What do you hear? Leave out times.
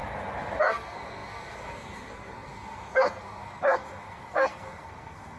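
A dog barking in short single barks during rough tug-of-war play.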